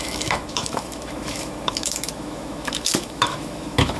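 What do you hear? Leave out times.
Scattered clinks and taps of kitchen utensils and dishes on a counter.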